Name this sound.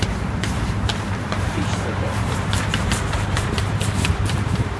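footsteps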